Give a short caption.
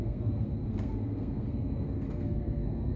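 Interior running noise of an electric commuter train: a steady rumble of wheels on track with a few scattered clicks.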